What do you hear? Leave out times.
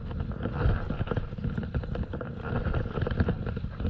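Stand-up paddleboard paddle strokes, repeated swishes and splashes of the blade in the water, with wind rumbling on the microphone.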